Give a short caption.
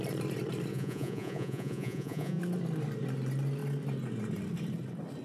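Nissan Skyline's engine running and revving.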